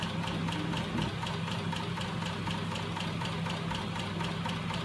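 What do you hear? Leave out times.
Homemade magnet-driven crank mechanism running steadily on its small DC electric motors: a constant motor hum with a fast, even mechanical clatter from the moving crank linkage.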